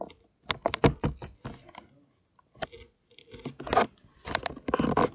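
Hands handling a plastic-covered picture book, making a string of sharp clicks and taps, with a denser rustling stretch near the end.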